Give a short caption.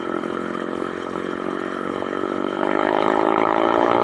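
Honda 125cc motorcycle engine being ridden, its pitch rising and falling again and again with throttle and gear changes.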